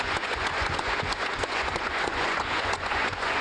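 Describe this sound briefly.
Audience applauding, many hands clapping at once in a dense, steady patter.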